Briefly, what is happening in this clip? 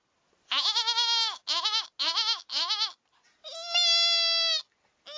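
A person imitating goat bleats with the voice: first a string of quavering, trembling bleats, some long and some short.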